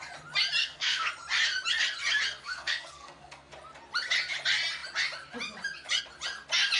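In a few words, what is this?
puppies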